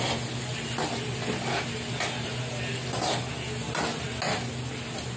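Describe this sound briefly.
Chopped onion and garlic sizzling in hot oil in a metal wok, stirred with a metal spoon.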